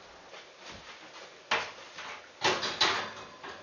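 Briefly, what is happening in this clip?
Metal baking tray being slid onto the rack of a Bosch built-in oven and the oven door being handled, a handful of sharp clunks and clatters.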